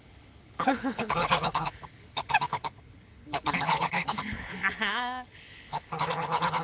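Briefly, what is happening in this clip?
White domestic geese honking loudly in repeated bouts.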